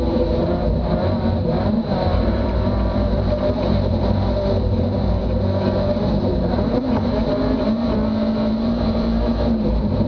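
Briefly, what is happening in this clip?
Rally-prepared Ford Fiesta's engine running hard at speed, heard from inside the stripped-out cabin over a steady low rumble. Its pitch dips and climbs again several times.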